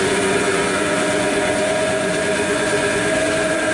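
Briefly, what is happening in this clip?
Okamoto Grind-X CNC rotary surface grinder running under power: a steady machine hum made of several tones that slowly drift up and down in pitch, over a constant hiss.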